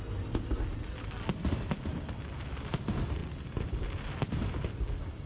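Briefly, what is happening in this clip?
Aerial firework shells bursting in quick succession: a string of sharp bangs over a continuous low rumble of explosions.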